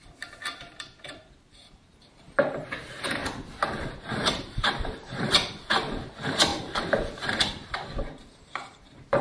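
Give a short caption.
Metal bench plane pushed along a pine 2x4 in short, rapid strokes, each a scraping swish of the iron cutting a shaving.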